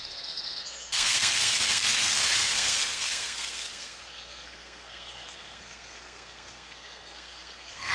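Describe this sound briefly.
Birds chirping and trilling over outdoor ambience.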